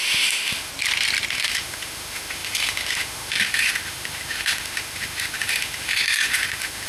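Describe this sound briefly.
Plastic Plarail toy train cars clicking and rattling as they are handled and coupled.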